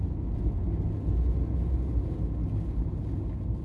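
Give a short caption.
A motor vehicle's engine running, a continuous low rumble whose pitch shifts up and down now and then.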